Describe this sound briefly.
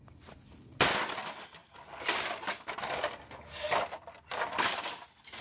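A CRT television being smashed with repeated blows, its glass and casing crashing and breaking.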